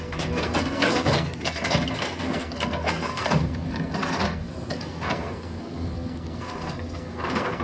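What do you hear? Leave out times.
Caterpillar 320D L tracked excavator's diesel engine running steadily under load, under dense, irregular cracking, snapping and clanking as its bucket tears tree stumps and roots out of the ground.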